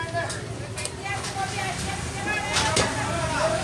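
Large knife chopping fish on a wooden tree-trunk block: one sharp chop about three seconds in, with a few lighter knocks before it, over faint voices.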